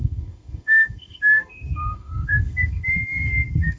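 A series of clear whistled notes, each at a single pitch, stepping up and down like a short tune, with the last and longest held for most of a second near the end. Under them runs a low, uneven rumble.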